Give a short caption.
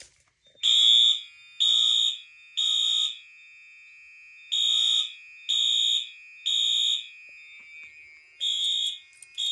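Fire alarm horns sounding in the temporal code-3 pattern, three short high beeps and a pause over and over, with a steady alarm tone underneath. The system is in alarm from a pulled manual pull station.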